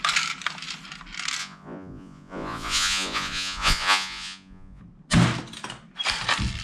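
Plastic toy guns clattering and rattling in a cardboard box as a plastic toy shotgun is handled and lowered among them, with several sharp clacks in the second half.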